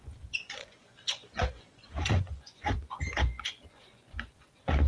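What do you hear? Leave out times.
A person eating close to the microphone: irregular chewing, lip smacks and mouth clicks while eating noodles and rice with bare hands.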